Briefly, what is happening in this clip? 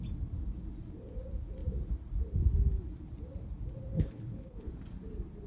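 Garden birds: pigeons cooing in repeated low, rising-and-falling phrases, with a few short high chirps from small birds. A few low thumps stand out.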